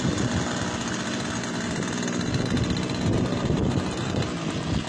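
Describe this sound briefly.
Small model-airplane engine running up.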